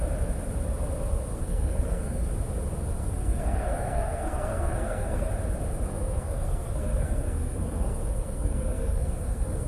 Maribor, Mestni park - distant sounds from the soccer arena
sounds from the nearby soccer arena, heard in Mestni park. Maribor plays against Zagreb.
(PCM D-50, DPA4060)